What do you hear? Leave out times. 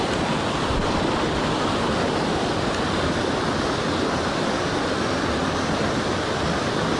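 Rocky mountain stream rushing over granite rapids, a steady loud rush of white water.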